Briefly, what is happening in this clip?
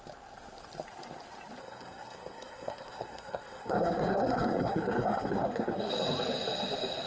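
Underwater, a scuba diver's exhaled breath bubbling out of the regulator.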